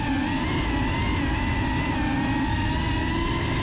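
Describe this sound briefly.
FPV quadcopter's brushless motors whining steadily at cruising throttle, recorded close up by the camera on the drone. The pitch wavers slightly.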